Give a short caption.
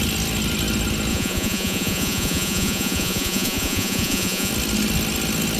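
An engine running steadily at an unchanging pitch, a constant mechanical hum.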